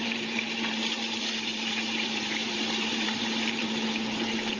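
Small salay fish frying in hot oil in a pan: a steady sizzle with a steady low hum underneath.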